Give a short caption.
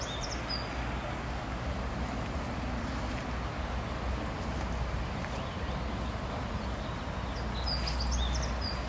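Outdoor ambience: a steady low rumble.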